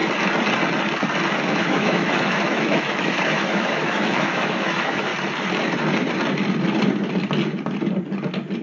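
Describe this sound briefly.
Wooden box hand-crank coffee mill grinding coffee beans: a loud, steady grinding as the crank is turned.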